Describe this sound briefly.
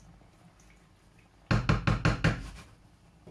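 Wooden spatula knocking against the rim of a non-stick frying pan of chicken pieces: a few light clicks.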